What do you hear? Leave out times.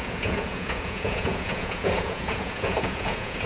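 A 2014 OTIS escalator running, with a steady rumble and irregular light clicks and rattles from the moving steps, heard while riding down on it.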